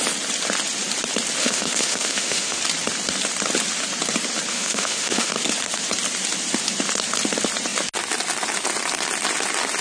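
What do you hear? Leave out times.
Gentle rain falling steadily, a dense patter of individual raindrops, its sound shifting slightly a few times.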